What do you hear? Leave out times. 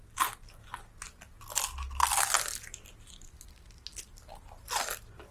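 Close-miked crunching and chewing of crispy fried chicken: a fast, irregular run of sharp crackles as the breaded skin is bitten and chewed.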